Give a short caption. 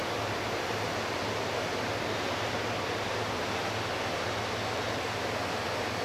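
Steady mechanical hum and rushing noise of rail-workshop machinery, with a low steady tone.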